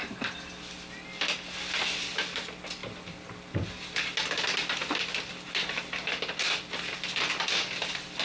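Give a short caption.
Paper takeout bag and plastic carrier bag rustling and crinkling in irregular bursts as they are handled and opened.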